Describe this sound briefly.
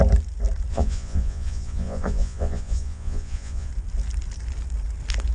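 Wind and movement noise on the microphone during a ride on a 16-inch-wheel unicycle: a steady low rumble with crackling and scattered knocks.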